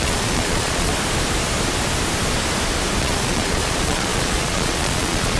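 Correlated pink noise test signal played flat, with no EQ applied: a steady, even hiss that cuts in abruptly and stops abruptly near the end. It is the unequalised reference for judging treble dips.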